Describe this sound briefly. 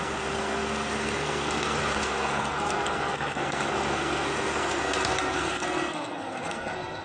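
Engine of an off-road tree-trimming machine running steadily under load, with a held whine over it.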